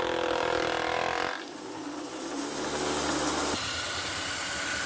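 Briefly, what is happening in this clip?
Handheld electric power tool running loudly as it works the wood.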